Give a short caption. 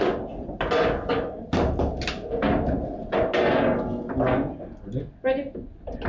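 Table football in play: the hard ball struck by the plastic player figures and banging off the table walls, with the steel rods knocking against their stops, in an irregular string of sharp knocks and thunks with short pauses between rallies.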